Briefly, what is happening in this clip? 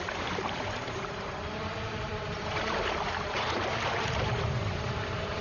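Quadcopter drone hovering, its propellers humming steadily at several close pitches.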